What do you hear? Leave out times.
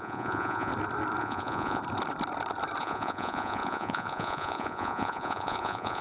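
A small vehicle engine running steadily at an even pace, with no speech over it.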